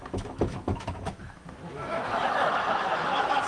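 People laughing: a few short chuckles, then from about halfway a dense wash of group laughter.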